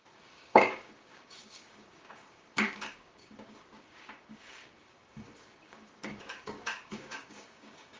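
Wooden rolling pin knocking and rolling on a wooden tabletop as dough is rolled out by hand: a few sharp knocks, the loudest about half a second in, with quieter clatter and rubbing between.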